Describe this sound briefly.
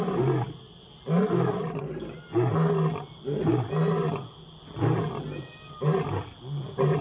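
Lion roaring.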